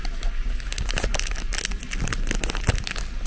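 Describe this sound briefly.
Continuous irregular crinkling and crackling, like plastic or paper being handled, over a steady low hum.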